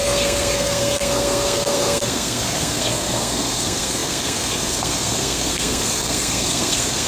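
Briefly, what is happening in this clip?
Outdoor storm ambience.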